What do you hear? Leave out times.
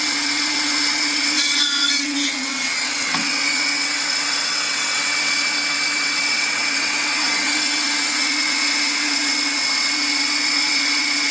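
Dremel rotary tool in a drill press stand running continuously at high speed with a steady whine. It drills holes through small pieces of cured polymer clay, and its pitch wavers briefly a few times as the bit is pressed into a piece.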